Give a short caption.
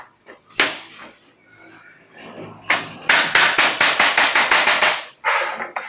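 Hammer blows on galvanized sheet metal.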